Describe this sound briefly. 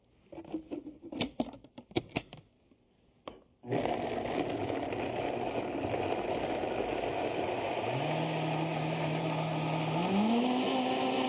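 High-powered countertop blender pureeing a thick sauce of crackers, cream cheese and evaporated milk.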